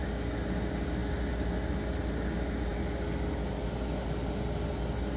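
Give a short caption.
A machine running steadily: a low hum under an even rushing noise, with a constant mid-pitched tone.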